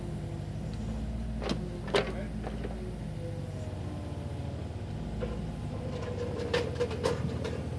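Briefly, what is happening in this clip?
Takeuchi mini excavators' diesel engines running under load with hydraulics working as one machine pulls the other, stuck in a collapsed trench, free.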